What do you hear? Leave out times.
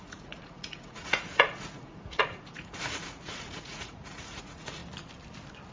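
Disposable wooden chopsticks clicking and tapping against paper food cups and plastic containers while eating: a scatter of small, sharp clicks.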